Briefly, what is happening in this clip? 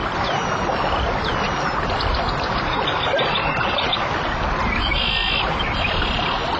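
Steady rush of flowing stream water, with small birds giving short high chirps now and then.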